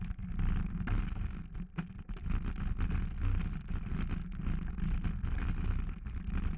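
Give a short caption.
Mountain bike riding over a dirt forest trail, picked up by a handlebar-mounted camera.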